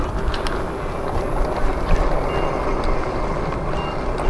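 A steady low rumble with scattered clicks, and a short high beep repeating about every second and a half.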